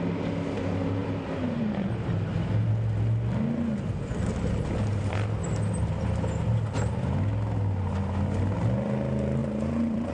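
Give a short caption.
Off-road race truck engines running hard, revving up and falling back over and over as the trucks pass, with a few sharp knocks along the way.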